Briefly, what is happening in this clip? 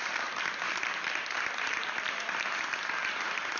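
Audience applauding: dense, steady hand clapping.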